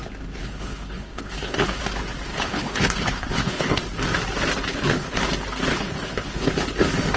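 Fine sand being smoothed by hand and poured from a crinkling plastic bag, with irregular soft rustling and patter that gets busier about one and a half seconds in.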